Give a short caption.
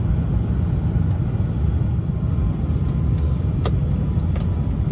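Airliner cabin noise on final approach: the steady low rumble of an Airbus A350-1000's engines and airflow, heard from inside the cabin.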